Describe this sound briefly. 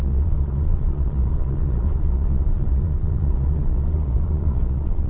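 Steady low engine and road rumble heard from inside the cabin of a Porsche 944 S2 cruising along, its 3.0-litre four-cylinder engine running at an even pace.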